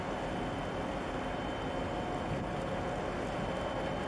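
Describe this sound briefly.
Steady drone of a large container ship passing close, its machinery giving a faint even hum, under a broad hiss of wind and water.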